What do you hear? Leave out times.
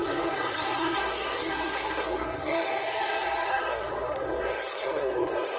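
Freight locomotive's multi-note air horn sounding a series of long blasts with short breaks as the train approaches, over the rumble of the train.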